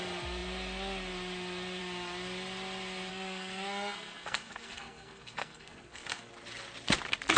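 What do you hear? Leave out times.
Chainsaw running steadily while cutting deadwood out of an oak, its pitch wavering slightly.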